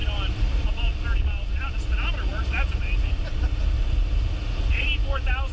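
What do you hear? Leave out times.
Vintage VW Beetle's air-cooled flat-four engine running while the car is driven, heard inside the cabin as a steady low rumble, with voices talking over it.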